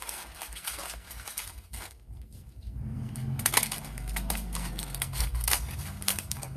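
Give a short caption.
Dry rice paper sheets crackling and crinkling as they are handled and snipped into small pieces with scissors over a stainless steel bowl.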